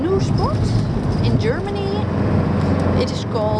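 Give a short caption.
Steady engine and road noise inside the cabin of a moving Mercedes-Benz camper van, under a woman's talk.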